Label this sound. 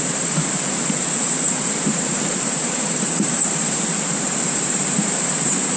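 soldering iron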